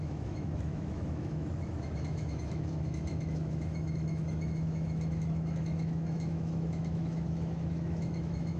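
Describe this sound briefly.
Inside a NABI 45C-LFW transit bus on the move: a steady engine and road drone.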